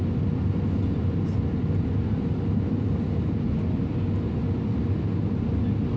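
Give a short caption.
Cabin noise inside an Airbus A320 on final approach with flaps extended: the steady, deep rush of engines and airflow, with a thin steady hum running through it.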